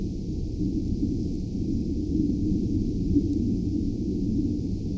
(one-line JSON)
{"title": "Cardon Central, Región de Magallanes y de la Antártica Chilena, Chile - storm log - Corre Tabas hilltop", "date": "2019-03-11 14:02:00", "description": "Corre Tabas hilltop, wind SW 35 km/h\nOne hour hike south from the end of the road-construction. Since August 2011 the Chilean Army is building a road south from the Azopardo River to Yendegaia Bay, which will provide the first road access to the Chilean section of the Beagle Channel.", "latitude": "-54.62", "longitude": "-68.73", "altitude": "751", "timezone": "America/Punta_Arenas"}